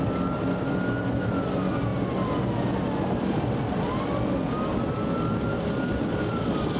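Police siren on a wail setting, its pitch rising and falling slowly about twice, over steady engine and road noise from the patrol car driving at speed.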